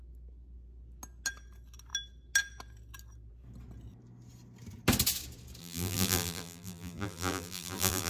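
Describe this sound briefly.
Metal utensils clinking and scraping against cookware.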